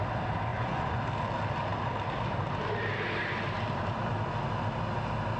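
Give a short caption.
Steady, loud roar of the Mirage volcano attraction erupting, its gas-fed flame column shooting up and dying down.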